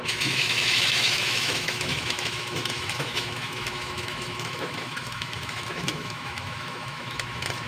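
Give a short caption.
Malunggay patty batter frying in hot oil in a nonstick pan.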